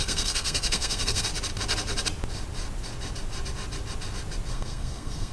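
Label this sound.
charcoal pencil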